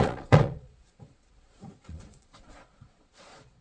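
Two sharp knocks about half a second apart as a roll of sticky tape is set down on a wooden table, followed by a few faint light handling sounds.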